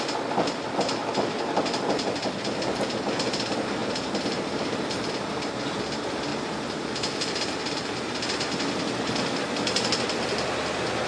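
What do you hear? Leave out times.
Old Japanese diesel railcar running on jointed track, heard on board: the clickety-clack of wheels over rail joints.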